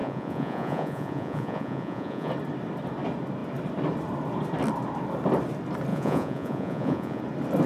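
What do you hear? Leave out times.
Steady rumble of a limited express train running on the track, heard from inside the passenger car.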